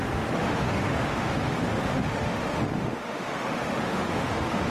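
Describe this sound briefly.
Ocean surf breaking and washing over a reef, a steady rushing wash with wind buffeting the microphone.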